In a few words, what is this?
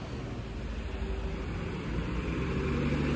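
bus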